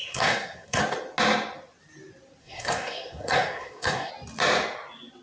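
Kitchen knife chopping green chillies on a wooden board: about eight sharp strikes of the blade against the wood, in two runs of four with a short pause near the middle.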